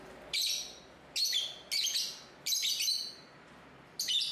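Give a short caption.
Lovebirds chirping.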